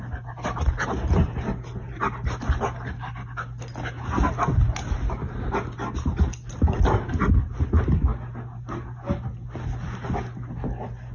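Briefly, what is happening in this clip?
An Alaskan Malamute and a Newfoundland puppy play-wrestling: irregular bouts of panting and scuffling, a steady low hum underneath.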